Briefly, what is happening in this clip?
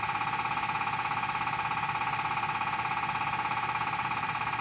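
Diesel common rail fuel injector firing on a CRI100A test bench: a rapid, even ticking buzz that holds steady without change.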